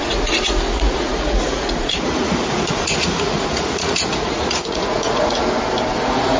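Light metallic clicks and taps, scattered irregularly, as a combination wrench and bolts are handled against a welded steel drill-stand carriage, over a low steady hum.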